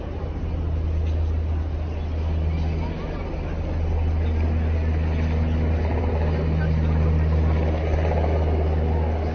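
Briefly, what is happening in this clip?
Busy street ambience: many people talking at once in a crowd, over a steady low hum of engines from traffic.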